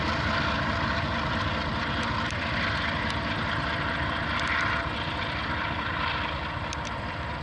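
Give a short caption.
GE ES44AC diesel-electric locomotives running under load with a coal train, a steady engine drone with several held tones that fades gradually.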